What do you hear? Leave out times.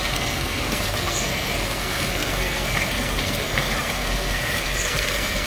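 Tiered rock waterfall pouring and splashing steadily into a koi pond, a constant trickling rush.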